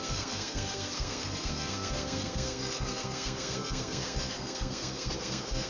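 Deep-fried arrowhead (ngaku) chips being rubbed inside a terry-cloth towel to blot off the frying oil: a steady, crisp rustling scrub of chips against cloth in quick repeated strokes.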